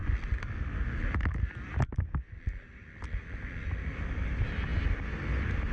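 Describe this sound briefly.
Motocross bike engine running hard during a race, heard through a GoPro's microphone under heavy wind noise.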